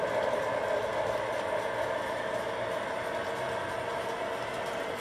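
O-gauge model passenger train rolling steadily along the track, a continuous rumble and clatter of metal wheels on rail, easing slightly in loudness after the first second or so.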